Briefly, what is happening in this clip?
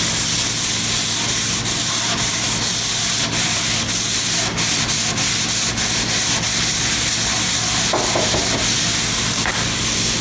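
Cloth wiping Danish oil into cherry wood: a continuous rubbing swish of the rag on the oiled surface, with a few light ticks.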